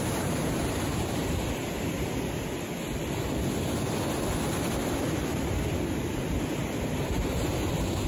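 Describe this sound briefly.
Small waves of a calm Mediterranean sea washing in over shoreline rocks.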